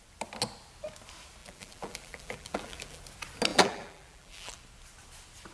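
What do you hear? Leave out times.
Snowmobile plastic body panels being unclipped and pulled off by hand: scattered knocks, clacks and plastic rattles, with a few sharper knocks.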